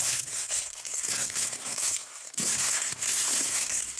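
Crinkling and rustling right at the microphone in irregular bursts, with a louder, longer stretch near the end.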